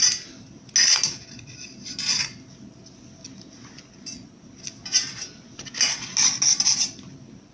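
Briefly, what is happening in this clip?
A spoon scraping and knocking against the inside of a small metal camping pot as chicken pieces are moved around, in short irregular bursts with quiet gaps between.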